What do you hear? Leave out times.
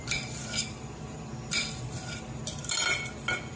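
Cutlery and ceramic dishes clinking: a utensil knocks and scrapes against plates and bowls while fruit pieces are served out, a dozen or so separate clinks at irregular gaps.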